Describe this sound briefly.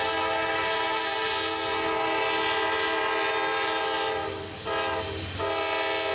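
Air horn of a Norfolk Southern GE Dash 9-40CW freight locomotive sounding the grade-crossing signal.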